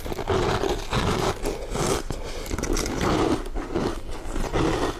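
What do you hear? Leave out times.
A person biting and chewing crunchy frozen food, close to a lapel microphone: a dense run of small crunches and chewing sounds with no let-up.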